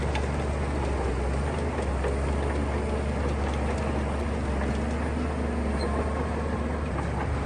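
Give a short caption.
Heavy diesel earthmoving machinery working.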